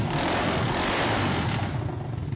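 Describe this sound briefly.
Honda CBR250R single-cylinder engine running with no muffler, really loud.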